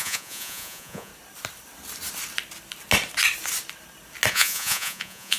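A thin pointed tool pushed through the rim of a paper plate to make holes: quiet rubbing and rustling of the paper, then three sharp pops about a second and a bit apart in the second half.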